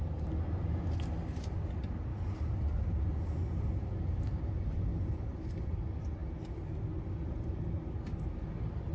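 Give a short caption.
Road noise inside a moving car's cabin: a steady low rumble of tyres and engine at road speed.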